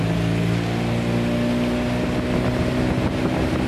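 Motorboat engine running at a steady speed, a constant hum whose pitch holds level.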